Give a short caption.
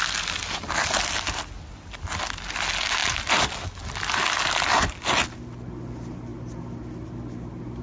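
Hands kneading and squeezing pink textured slime, a dense run of quick crackles and crinkles.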